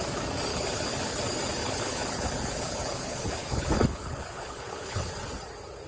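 Volvo semi truck's diesel engine idling, heard close up with the hood open. A few thumps come just past the middle, after which the engine sounds quieter.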